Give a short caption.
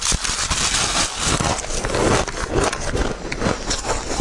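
Freezer frost and ice being bitten and chewed close to the microphone: dense crunching and crackling that keeps on without a break.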